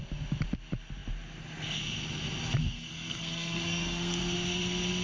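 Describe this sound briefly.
A racing sidecar's engine at speed, heard onboard, with wind rushing past.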